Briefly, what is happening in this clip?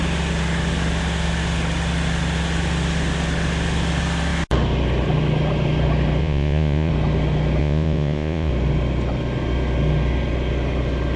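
Light aircraft's piston engine and propeller droning steadily in cruise, with a constant low hum under a broad hiss.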